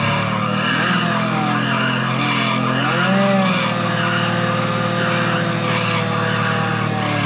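Sport motorcycle doing a burnout: the engine held at high revs while the rear tyre spins and squeals, with the pitch wavering as the revs dip and rise, most clearly about three seconds in.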